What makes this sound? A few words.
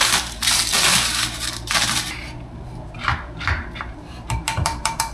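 salt grinder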